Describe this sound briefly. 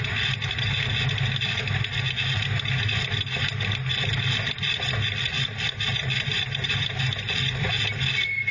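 Off-road race truck driving along a rough dirt course, heard from inside the cab: a steady engine drone mixed with tyre and chassis noise.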